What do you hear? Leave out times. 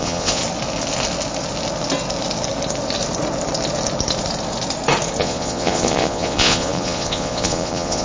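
Duck breast frying skin side down in a cast iron skillet over medium-low heat, a faint steady sizzle and crackle as the fat renders.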